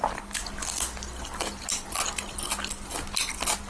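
Crunchy chewing of raw carrot: a run of sharp, crisp crunches, about three a second.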